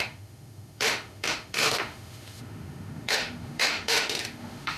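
A series of sharp, irregular metal knocks and clacks from a strap wrench being yanked against a stuck oil filter on a Honda CB500F engine.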